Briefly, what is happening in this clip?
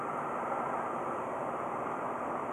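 Steady road and engine noise inside a vehicle cruising on a freeway at about 90 km/h, as heard through a dashcam microphone.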